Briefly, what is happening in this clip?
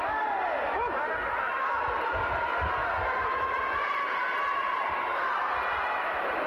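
Boxing arena crowd shouting and cheering without pause, many voices overlapping into an indistinct din, with scattered low thumps.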